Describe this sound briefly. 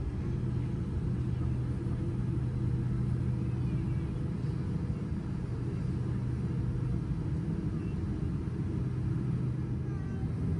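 Boeing 787-10 airliner taxiing, heard inside the cabin at a window seat over the wing: a steady low rumble of engines at taxi power and cabin noise, with a steady low hum running through it.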